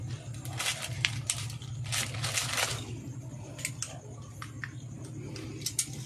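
Rustling and a few light clicks as the copper wire leads and the ferrite-ring coil assembly of a homemade generator are handled, with a steady low hum underneath.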